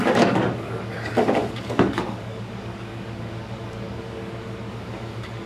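Hand work on a carburetor in an engine bay: metal parts and tools handled with three brief clattering scrapes in the first two and a half seconds. A steady low hum runs underneath.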